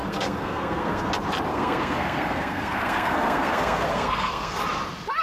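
Street traffic noise as a car drives along the road, with a few faint clicks. About five seconds in comes a short squeal that rises and falls, and then the traffic noise drops away.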